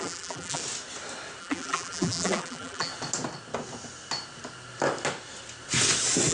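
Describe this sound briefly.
Scattered clicks, knocks and rustling of hands handling wires and plastic fittings inside a kayak hull.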